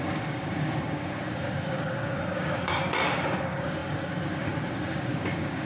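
Fried chicken pieces tipped into a metal pan and stirred with a metal fork over a steady low background noise, with two sharp clinks of the fork against the pan about two and a half seconds in.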